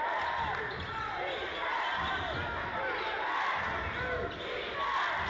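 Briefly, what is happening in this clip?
A basketball being dribbled on a hardwood gym floor, heard as repeated low thumps under the steady talking and shouting of a large crowd of spectators.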